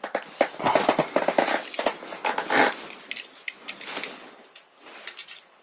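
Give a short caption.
Close handling noise: a dense run of crackling clicks and rustles as an ice-fishing rod and spinning reel are handled.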